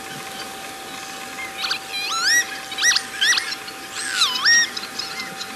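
Geese calling from a flock: a run of short, high-pitched calls that swoop up and down, starting about two seconds in and ending just before five seconds, over a faint steady hum.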